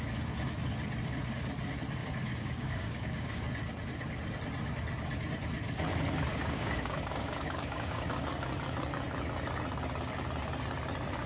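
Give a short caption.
Modified muscle-car and lowered pickup engines idling and rumbling as the cars pull slowly away one after another.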